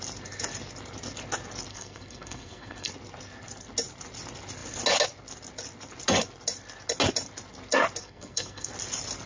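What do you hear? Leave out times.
Metal kitchen tongs clicking and knocking against a cooking pan and bowl as pieces of fried fish are moved into a vegetable sauce. The taps are irregular and scattered, with a few louder knocks.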